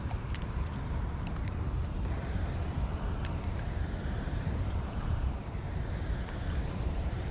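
Wind rumbling on the microphone over steady rain falling on a river, with a few faint ticks.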